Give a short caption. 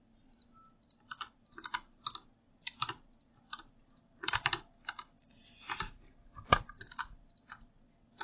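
Computer keyboard keystrokes: scattered single presses and quick short clusters of key clicks as shortcuts are typed, over a faint steady low hum.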